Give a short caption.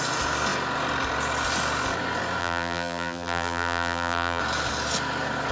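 Wood lathe running while sandpaper is held against a spinning acrylic duck call insert: a steady rubbing hiss over the motor's constant whine.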